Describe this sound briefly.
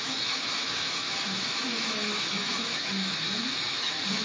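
Electric motors and plastic gear train of a motorised LEGO Technic car model whirring as its wheels spin freely on a stand: a steady, high gear whir.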